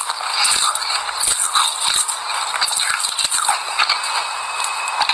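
Dry white sesame seeds being chewed close to the microphone: a dense crackling crunch, dotted with many small clicks.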